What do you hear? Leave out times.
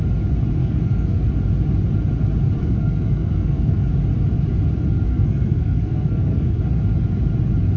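Steady cabin rumble of a Boeing 777-300ER airliner in flight, with a faint thin high tone riding over it.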